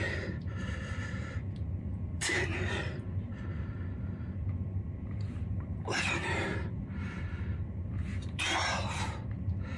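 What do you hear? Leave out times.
A man breathing hard through a set of push-ups.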